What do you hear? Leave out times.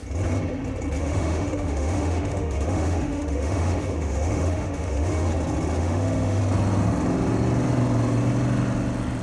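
Monster truck engine running hard and revving as the truck spins a donut, its pitch rising and falling repeatedly.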